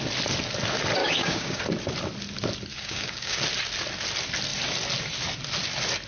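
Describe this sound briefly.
Wet squishing and crinkling of green onions being tossed and rubbed by a plastic-gloved hand in thick red chili-pepper seasoning in a plastic basin, in irregular strokes.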